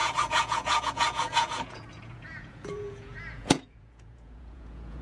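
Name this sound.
hacksaw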